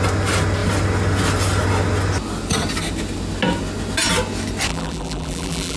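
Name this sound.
handling noise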